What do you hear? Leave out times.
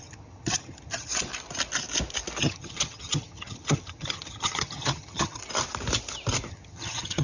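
A tool tapping and prying at asphalt roof shingles to loosen them, a run of irregular sharp taps and clicks.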